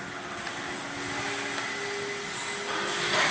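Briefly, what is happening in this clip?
Factory machinery running.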